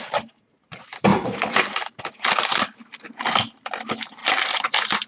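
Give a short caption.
A gold-foil trading card box and its wrapping being torn open by hand: repeated irregular ripping and crinkling of foil and cardboard, with short pauses between rips.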